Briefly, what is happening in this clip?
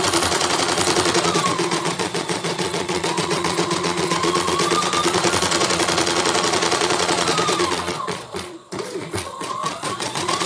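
CNY E900 computerized embroidery machine stitching a design.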